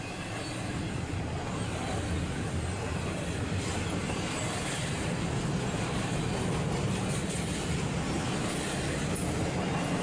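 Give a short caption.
Norfolk Southern double-stack intermodal freight cars rolling past: a steady rumble and rattle of steel wheels on the rails.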